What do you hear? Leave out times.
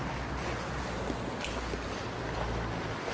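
Hand snips cutting Mexican bush sage stems.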